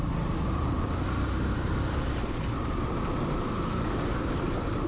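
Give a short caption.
Road traffic with a heavy, constant low rumble.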